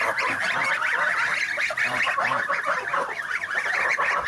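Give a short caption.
A flock of white domestic geese calling without pause, many short honks overlapping one another.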